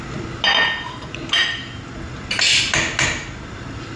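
Cooking utensils knocking against a steel pan of curry as it is stirred: about seven sharp, ringing clinks at uneven intervals, with a quiet stretch in between.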